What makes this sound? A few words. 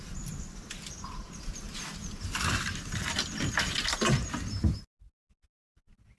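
fishing tackle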